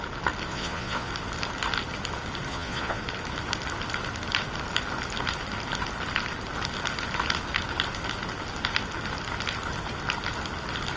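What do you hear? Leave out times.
Underwater ambience on a rocky, kelp-covered seabed: a steady, dense crackling of many small clicks and pops, with a few louder clicks scattered through it.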